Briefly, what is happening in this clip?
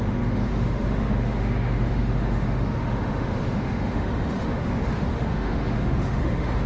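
Steady low rumble of road traffic on a busy city street, with vehicles running and passing continuously.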